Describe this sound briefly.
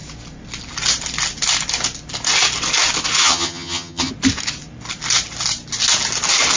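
Foil trading-card pack wrappers being torn open and crinkled by hand: repeated irregular rustling and tearing of the foil, with a few brief thumps.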